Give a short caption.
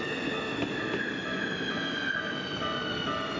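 Level-crossing warning bell ringing in a steady repeating two-tone pattern while a Keikyu electric commuter train runs over the crossing.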